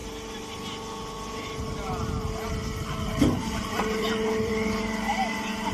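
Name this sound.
baling machine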